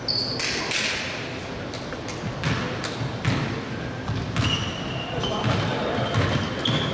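Basketball game play in a gym: a ball bouncing on the court in repeated thuds, shoes squeaking briefly on the floor, and players' voices.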